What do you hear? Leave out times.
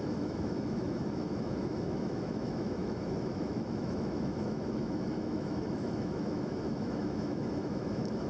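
Cabin noise of an Airbus A321neo on approach, heard at a window seat beside the engine: a steady rush of engine and airflow with faint steady hums on top.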